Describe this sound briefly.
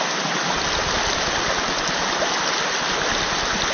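Steady rush of a shallow river running over rocks and riffles.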